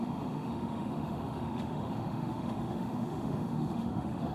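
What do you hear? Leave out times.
Maxxi Corn Type G combine harvester running steadily as it cuts and threshes rice, a continuous machine drone.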